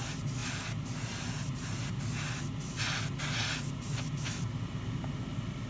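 Airbrush spraying grey primer in short hissing bursts about twice a second, over the steady hum of a spray booth's extractor fan. The spraying stops about four and a half seconds in, and the fan runs on.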